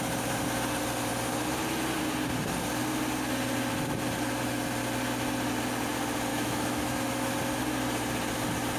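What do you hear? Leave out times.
Engine of a JLG 800AJ articulating boom lift running while the boom is worked from the basket.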